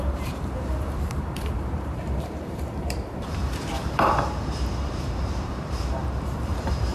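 Low steady room hum with faint light clicks and rustles, and one sharp knock a little past halfway through.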